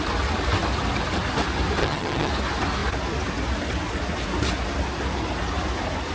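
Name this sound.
rain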